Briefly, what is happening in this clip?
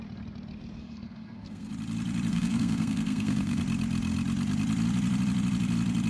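Engine of a large radio-controlled scale model of a Zero fighter running on the ground.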